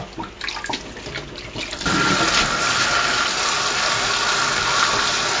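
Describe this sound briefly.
Cold tap water running into a stainless steel bowl of blanched oyster mushrooms, splashing as hands rinse them.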